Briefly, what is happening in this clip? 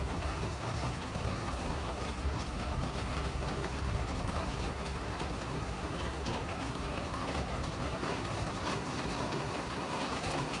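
Steady rain falling.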